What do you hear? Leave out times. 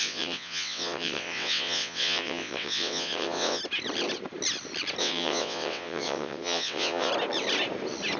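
A flock of terns calling, many short calls overlapping throughout.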